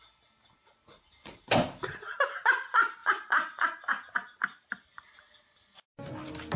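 A person laughing in a run of short rhythmic 'ha' bursts, about three or four a second, that start about one and a half seconds in and fade away over some three seconds.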